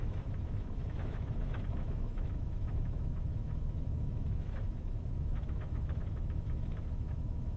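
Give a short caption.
Road train driving on an unsealed gravel road: a steady low rumble of engine and tyres.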